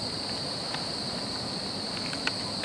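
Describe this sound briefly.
Steady high-pitched chorus of night insects, with a dozen or so short sharp clicks scattered through it.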